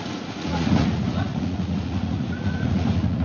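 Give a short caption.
Steady murmur of a large outdoor crowd, with the drums paused.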